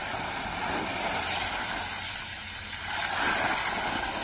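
Water jetting from a broken pipe and spraying down onto wet ground: a steady hiss that grows a little louder about three seconds in.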